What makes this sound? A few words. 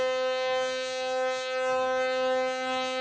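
ship horn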